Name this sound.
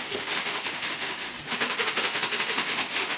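shaken container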